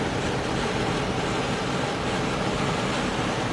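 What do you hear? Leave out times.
Steady driving noise of a 1956 Chevrolet Bel Air cruising at highway speed, heard from inside the cabin.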